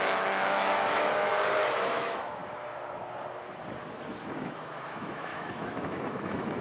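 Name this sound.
race car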